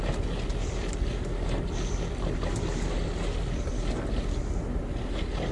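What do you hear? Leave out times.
Steady wind noise on the microphone over a boat's low hum, as a conventional fishing reel is cranked to bring in a fish.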